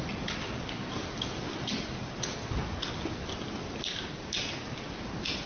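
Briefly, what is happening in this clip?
Close-miked chewing of a lettuce-wrapped bite of pork and shrimp.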